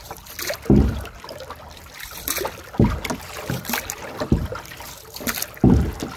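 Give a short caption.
Paddle strokes from a small plastic rowing boat (sampan) being paddled by hand.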